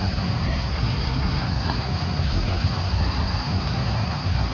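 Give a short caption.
Insects trilling in a steady high chorus.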